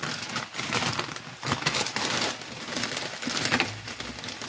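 Plastic bag of frozen mixed vegetables crinkling and rustling as it is handled and tipped over a pan.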